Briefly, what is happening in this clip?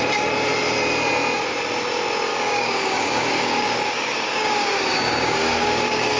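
Oliver job site table saw running with its blade speed dialled well down, cutting a clear acrylic sheet pushed through a crosscut sled. A steady whine with a slightly wavering pitch under the cutting noise, with no high-speed burning or melting of the plastic.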